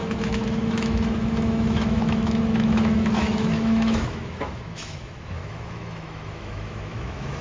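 Rear-loading garbage truck cycling its packer: a loud, steady hum from the engine and hydraulics holds for about four seconds and then cuts off, over the truck's low idle. A single sharp click follows about a second later.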